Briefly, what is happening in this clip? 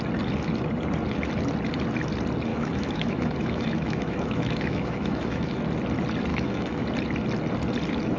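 GE dishwasher running mid-cycle: a steady rush of spraying, splashing water over the constant hum of its wash pump.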